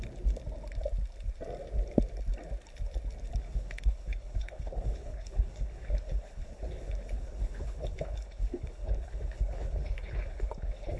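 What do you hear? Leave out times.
Muffled underwater sound through a GoPro's waterproof housing: a constant, fluctuating low rumble of water moving around the camera, with gurgling and scattered small clicks and knocks.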